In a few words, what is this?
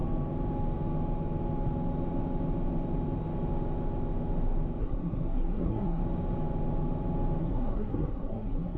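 tractor engine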